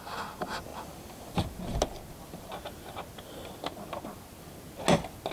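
Footsteps crunching on thin snow, with scattered light clicks and one sharp click about four and a half seconds in.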